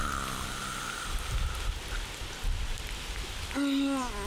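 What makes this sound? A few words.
human voice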